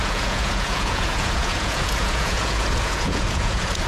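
Swift river water rushing steadily.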